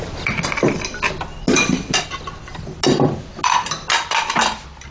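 China plates and cutlery clinking at a laid table as plates are handed round: a string of irregular clinks and taps, some ringing briefly.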